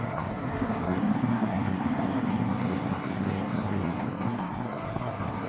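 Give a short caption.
A boat's engine running steadily at one pitch under a rush of water and wind noise.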